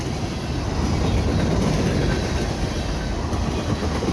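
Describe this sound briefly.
Norfolk Southern freight train rolling past.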